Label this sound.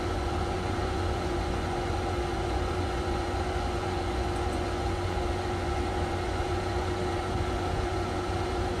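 machine hum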